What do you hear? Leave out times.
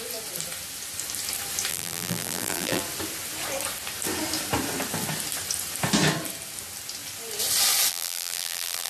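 A metal spatula scrapes and taps against a steel wok as vegetables stir-fry with a light sizzle.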